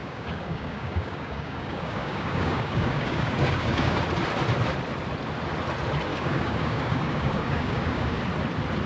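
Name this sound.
sea waves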